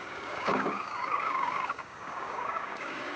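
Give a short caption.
Electric motors and gears of radio-controlled scale crawler trucks whining as they drive through a shallow rocky creek, the whine rising and falling with the throttle, with water splashing around the wheels and a few knocks of tyres on rock.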